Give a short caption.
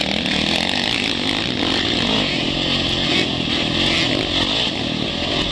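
Dirt bike engine running hard on a motocross track, its pitch rising and falling as the rider works the throttle, heard close up from a camera mounted on the bike.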